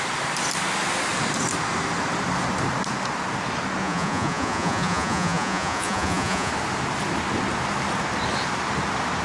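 Steady traffic rumble from the surrounding city streets, with a few faint, sharp clicks scattered over it.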